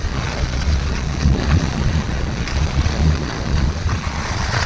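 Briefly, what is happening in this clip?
Wind buffeting the microphone as the skier descends, with skis hissing and scraping over packed, groomed snow.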